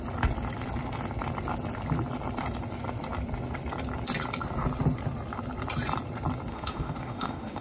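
Chicken pieces simmering and bubbling in a small saucepan on a gas burner, with scattered clicks and knocks of chopsticks stirring and poking the pieces; the sharpest knock comes about four seconds in.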